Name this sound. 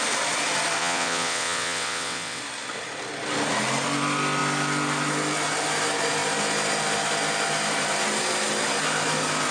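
jigsaw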